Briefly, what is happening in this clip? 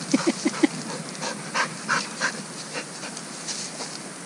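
Golden retriever panting as it digs with its nose and paws in soil and dry bamboo leaves, with irregular scratching and rustling throughout.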